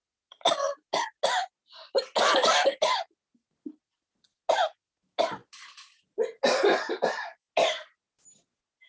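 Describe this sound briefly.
A woman coughing badly into her hand.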